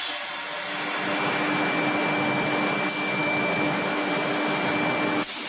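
Steady machinery noise of an automatic forging line with a forging robot and forging presses: a constant hum under a loud noisy rush, with a high whine held for a few seconds mid-way.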